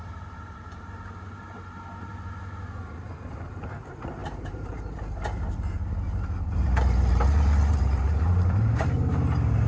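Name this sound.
truck engine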